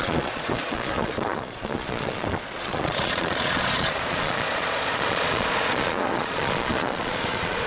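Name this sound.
tractor engine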